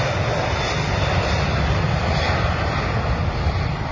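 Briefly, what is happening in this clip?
Boeing 737-700 jet airliner on its takeoff roll, its CFM56-7B turbofans running at takeoff thrust.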